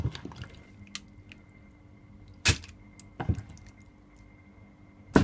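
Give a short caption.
Scattered sharp clicks and knocks with brief crinkling as cooked chicken pieces are moved about on a foil-lined tray.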